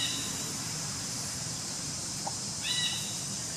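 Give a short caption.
Steady high-pitched drone of insects.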